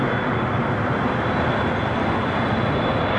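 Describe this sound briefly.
Jet airliner passing low overhead on approach to land.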